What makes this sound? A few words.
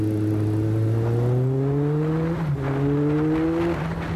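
motorcycle engine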